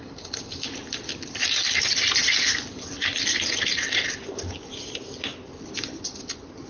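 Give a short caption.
Gloved hands handling soft cornstarch and condensed-milk dough, pinching, squishing and shaping it into a small ball. Many small clicks and squishes.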